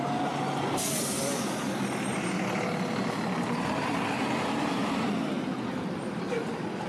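Articulated city bus driving past and pulling away, its engine running steadily, with a short sharp hiss of air from its air brakes about half a second in.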